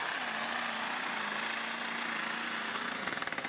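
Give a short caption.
Competition pulling tractor's engine running flat out as it drags the weight sled down the track, a steady, loud engine note.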